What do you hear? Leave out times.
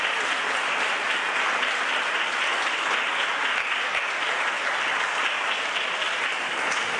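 Audience applauding steadily, dense clapping of many hands in a hall.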